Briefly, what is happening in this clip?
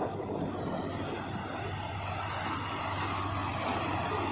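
Tractor-driven groundnut thresher at work, the tractor engine and threshing drum running at a steady speed.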